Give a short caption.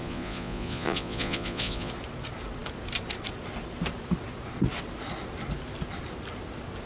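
Soft, scattered clicks, taps and light crinkles as a basting brush dabs seasoning paste onto raw fish fillets on a foil-lined baking sheet. The brush also scrapes in the glass bowl, and gloved hands touch the foil.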